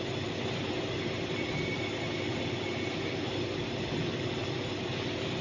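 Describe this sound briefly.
Steady drone of factory machinery: a constant hum with several held tones over a wide hiss, unchanging throughout.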